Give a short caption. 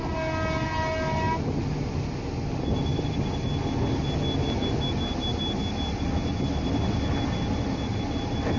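Indian Railways diesel tower wagon running at about 100 km/h, heard from inside the cab as a steady rumble of engine and wheels on rail.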